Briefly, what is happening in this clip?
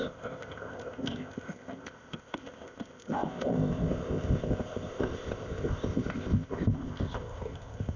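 Underwater breathing through a scuba regulator.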